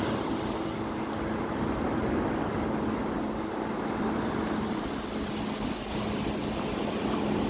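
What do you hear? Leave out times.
Helicopter flying overhead, a steady drone holding two low pitches, over the wash of surf on the beach.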